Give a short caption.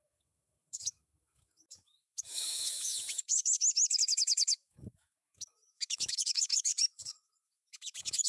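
Male olive-backed sunbird singing.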